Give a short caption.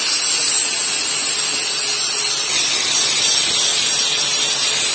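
Handheld angle grinder running with an abrasive disc pressed against the steel of an old axe head, a steady grinding hiss over the motor's hum as it takes the rust off down to bright metal.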